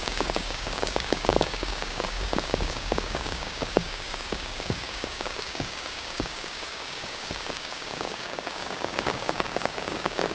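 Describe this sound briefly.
Heavy rain falling steadily, with many single drops striking close by as distinct sharp ticks over the hiss of the downpour.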